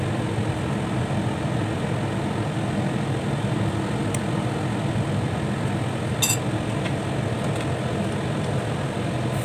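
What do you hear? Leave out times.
A steady low rumbling noise from a stainless steel pot of curry cooking on the stove.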